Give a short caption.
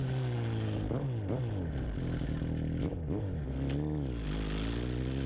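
2009 Suzuki GSX-R1000's inline-four engine through a Two Brothers M2 carbon-fibre slip-on muffler, heard right at the muffler while riding.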